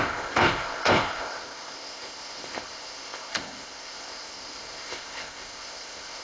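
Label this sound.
tool strikes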